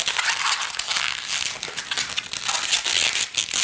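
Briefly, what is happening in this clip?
Latex twisting balloons rubbing and twisting against each other as a black 260 balloon's tail is wrapped into the pinch twists of a gray 160.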